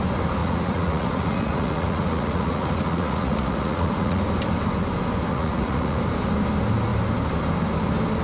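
Steady noise inside a car cabin: the engine idling and the heater fan blowing, with a low rumble under an even rush of air.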